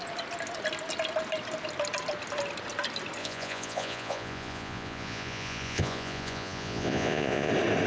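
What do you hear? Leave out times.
Water poured from a plastic bottle into a small metal saucepan, splashing and trickling, with a tone that slowly falls while it pours.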